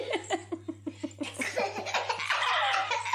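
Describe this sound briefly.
A young child laughing: a long run of quick ha-ha pulses with short breaks between them.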